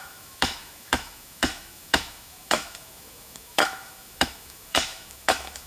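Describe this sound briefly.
Hatchet striking down along a split length of wood held upright on a chopping block, hewing it into shape.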